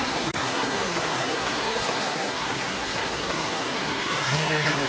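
Heavy rain pouring steadily. A short low tone slides up near the end.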